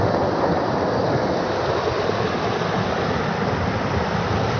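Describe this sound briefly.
Water rushing over a rocky cascade in a small river, heard close up.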